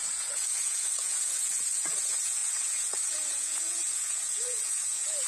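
Catla fish pieces frying in oil in an aluminium karai: a steady sizzle, with a few light clicks.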